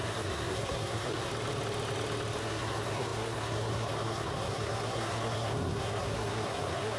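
Peugeot 306 engine idling steadily with the air conditioning on, a low even hum. The electric extra cooling fan, which should be running on low, is not running: its fuse holder has burnt.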